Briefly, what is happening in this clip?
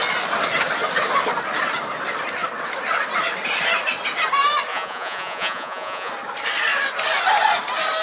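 A large flock of chickens, hens and roosters together, clucking and calling over one another in a dense, continuous chatter.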